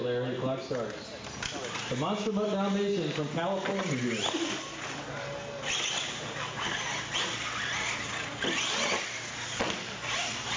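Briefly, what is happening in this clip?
Electric motor and gearing of an R/C monster truck whining as it revs up and down while it drives and jumps on a concrete floor.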